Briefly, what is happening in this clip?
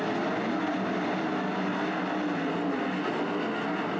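A pack of 410 sprint cars racing, several 410-cubic-inch V8 engines heard at once, their pitches wavering up and down as they go around the track.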